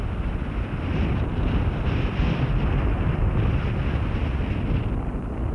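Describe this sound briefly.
Wind buffeting the microphone of an action camera carried by a paraglider in flight: a steady low rumble that swells and eases in gusts.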